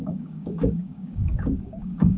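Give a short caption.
Small waves slapping against a NauticStar fiberglass boat hull in quick, irregular knocks of uneven strength, over a steady low hum.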